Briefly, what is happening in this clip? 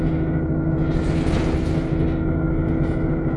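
Enviro 400 Trident double-decker bus running steadily, heard from the upper deck: a steady engine drone with a high whine above it, the pitch holding level.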